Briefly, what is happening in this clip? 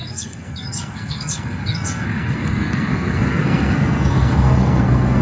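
Saffron finch (canário-da-terra) singing.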